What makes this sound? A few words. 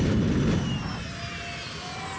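jet engine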